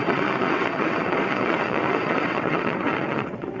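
Nylon spinnaker cloth rustling steadily as the crew haul the sail down in a douse, stopping about three and a half seconds in once the sail is down.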